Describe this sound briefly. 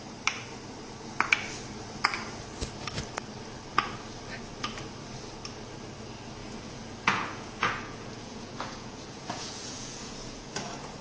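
Wooden spoon scraping mango purée out of a bowl and knocking against the bowl and pan: scattered light clicks and knocks over a steady low hum.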